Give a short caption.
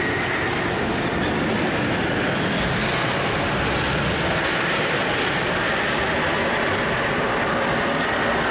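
Airbus A300-600 freighter landing: the steady rushing noise of its jet engines, with a thin whine, as it touches down and rolls out.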